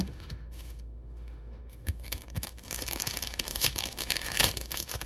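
Foil wrapper of a Pokémon TCG mini booster pack being handled and torn open. After a few light clicks of handling, it breaks into dense crinkling and tearing from about halfway, loudest near the end.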